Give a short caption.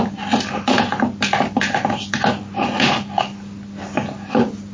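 Silicone spatula stirring and scraping a foamy slime mixture of glue and shaving foam round a bowl, in uneven strokes with short pauses, as the boric-acid activator just added is worked in.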